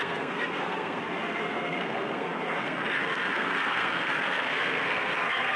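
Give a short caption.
The jet engines of a Northrop YB-49 flying wing, eight Allison J35 turbojets, in a low flyby.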